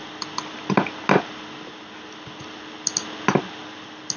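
Computer mouse and keyboard clicks, about eight short separate clicks with three louder, deeper ones near the first second and in the middle, over a faint steady hum.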